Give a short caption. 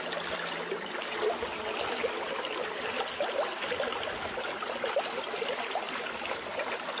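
Flowing water babbling and splashing steadily, as in a rocky stream.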